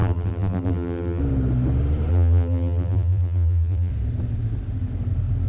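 Caterham Super Seven JPE's 2-litre Vauxhall VX four-cylinder engine running at low revs as the open car rolls slowly, a low steady exhaust note, with wind noise on the microphone.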